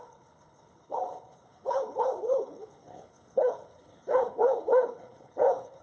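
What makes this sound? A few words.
dog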